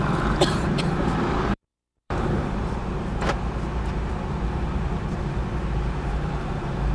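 Steady low rumble of a car's engine and traffic, heard from inside the car's cabin, with a couple of faint clicks. The sound cuts out completely for about half a second, about one and a half seconds in.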